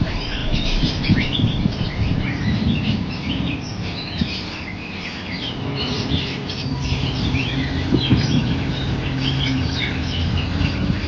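Many small birds chirping and twittering in a busy outdoor chorus, quick short calls overlapping throughout, over a low background hum.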